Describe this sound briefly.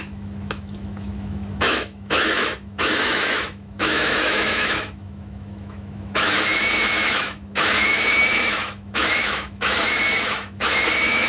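Electric food chopper, a motor unit on a clear chopper bowl, whirring in about a dozen short on-off bursts as it chops green chillies, coriander, tomato and onion into a green masala.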